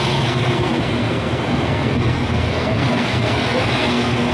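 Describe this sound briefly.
Northern Ireland Railways Class 4000 diesel multiple unit running at the platform.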